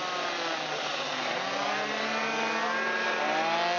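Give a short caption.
Several racing scooter engines running hard on a track, their pitch falling and rising as they brake for corners and accelerate out of them.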